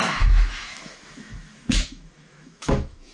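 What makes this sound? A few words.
clicks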